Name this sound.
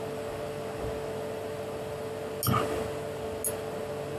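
computer mouse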